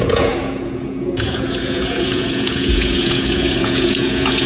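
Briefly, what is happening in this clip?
Touchless faucet running water over a hand into a porcelain sink.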